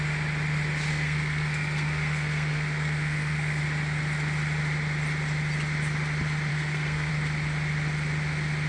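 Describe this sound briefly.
Twin-shaft scrap shredder running with a steady low hum.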